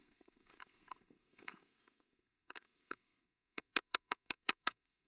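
Close handling rustle of clothing and hands, then a couple of clicks and a quick, even run of about seven sharp clicks near the end.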